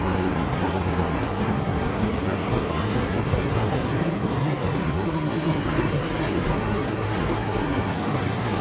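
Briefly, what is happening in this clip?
Diesel engine of a Mercedes-Benz coach idling steadily at the curb, a continuous low rumble, with road traffic running past.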